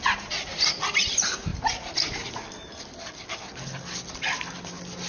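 A dog giving short whines and yips while it scrambles about on a metal chain leash, with the chain clinking. The loudest sound is a sharp clink or yelp about half a second in.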